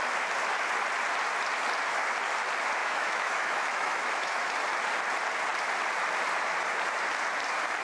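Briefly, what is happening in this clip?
Theatre audience applauding steadily at full strength.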